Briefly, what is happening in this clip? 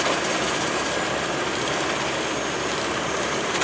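Dynapac F9-6W wheeled asphalt paver running steadily while paving, its diesel engine and feed machinery making an even mechanical noise. One sharp knock comes late on.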